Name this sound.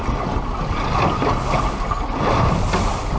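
boat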